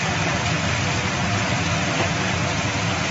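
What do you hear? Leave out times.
Green bean, carrot and egg stir-fry sizzling in a wok with a steady hiss.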